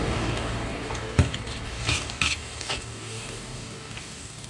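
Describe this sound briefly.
Fried rice sizzling in a large steel wok, with a metal spatula repeatedly clanking and scraping against the wok in quick clusters as the rice is tossed.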